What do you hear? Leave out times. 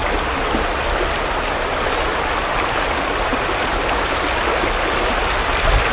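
Shallow river running over stones: a steady rush of flowing water.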